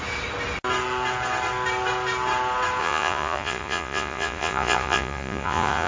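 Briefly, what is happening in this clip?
Truck air horns sounding again and again at several different pitches as Scania trucks drive past, some blasts long and some in short quick toots, over the low rumble of diesel truck engines.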